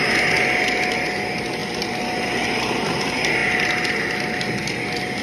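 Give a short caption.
Shark upright vacuum cleaner running on carpet.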